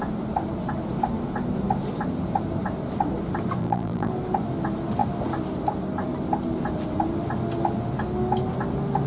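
A Scania bus's turn-signal indicator ticking evenly, about three ticks a second, over the steady hum of the bus's engine in the driver's cab.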